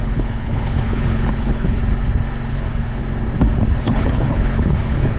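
Fishing boat's engine running steadily, with wind buffeting the microphone and a few short knocks about halfway through.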